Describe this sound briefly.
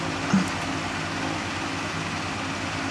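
Steady low hum of room tone, machine-like, as from a fan or air conditioner running.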